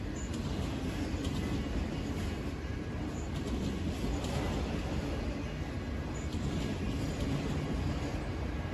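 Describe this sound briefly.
Freight train of autorack cars rolling past close by: a steady, loud rumble and clatter of steel wheels on rail, with scattered clacks.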